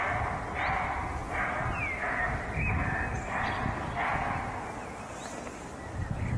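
A series of short harsh animal calls, roughly one or two a second, breaking off about four and a half seconds in and starting again near the end, with a couple of thin high bird whistles in the middle.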